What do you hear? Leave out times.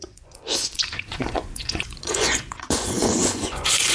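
Close-miked eating sounds: soft chewing of cheese-topped tteokbokki rice cakes.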